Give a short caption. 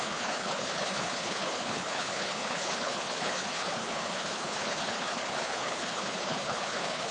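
Small mountain-stream waterfall cascading over mossy rock: a steady, even rush of falling water, more hiss than low rumble.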